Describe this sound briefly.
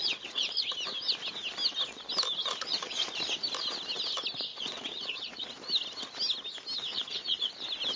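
A large brood of Cornish Cross broiler chicks peeping all at once: a dense, continuous chorus of short, high cheeps.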